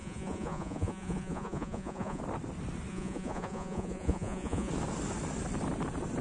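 Wind buffeting the microphone on a moving two-wheeler: a steady, loud, low rumble, with vehicle noise beneath.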